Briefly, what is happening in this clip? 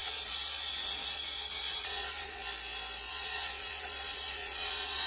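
Porter-Cable bench grinder's abrasive wheel grinding the edge of a steel lawn mower blade: a steady, harsh hiss of metal on the stone over the even hum of the motor, unbroken throughout. The blade is badly damaged and is being ground back to a sharp edge.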